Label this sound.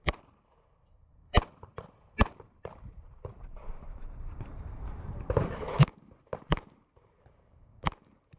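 pistol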